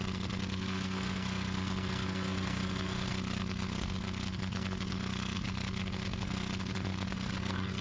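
John Deere 5039 D tractor's three-cylinder diesel engine held at full throttle while standing still, running steadily at high revs with no change in pitch.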